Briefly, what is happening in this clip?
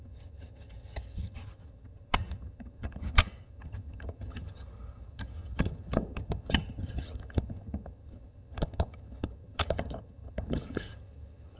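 Mallet knocking glued wooden cabinet parts down onto their dowels.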